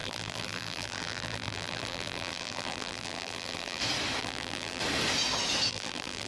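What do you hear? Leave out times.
Double-stack intermodal freight train rolling past: the steady noise of steel wheels on rail, with a clickety-clack of wheels running over rail joints.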